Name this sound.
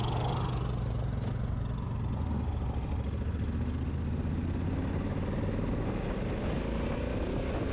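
motorcycle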